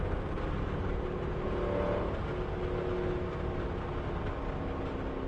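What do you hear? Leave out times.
Chevrolet Camaro SS 1LE's 6.2-litre V8 heard from inside the cabin under hard acceleration.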